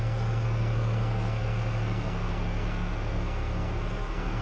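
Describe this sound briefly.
Tractor engine running steadily under load, driving a Trioliet Gigant 700 feed mixer through the PTO as it unloads mixed feed, heard from inside the tractor cab.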